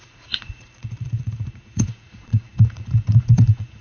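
Typing on a computer keyboard: a quick run of irregular keystrokes as a word is deleted and retyped.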